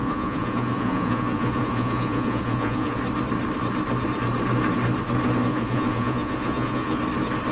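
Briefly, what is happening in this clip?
Metal lathe running with a steady hum and a high whine, its chuck spinning while a cutoff tool is fed by hand into hex stock. The cut is interrupted until the tool gets past the corners of the hex.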